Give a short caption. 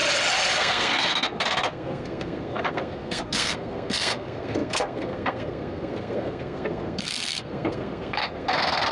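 Electric arc welding on steel.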